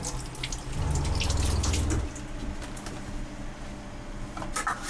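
Water running from a tap into a stainless steel galley sink and splashing, with small knocks and clicks. A low hum joins in about a second in and stops about a second later.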